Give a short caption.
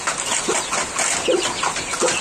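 Chickens clucking in short, soft notes over many small clicks of pecking and scratching at grain feed.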